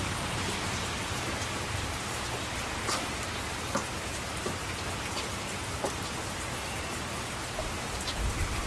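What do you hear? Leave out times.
Steady rain falling, with scattered sharp drip taps now and then.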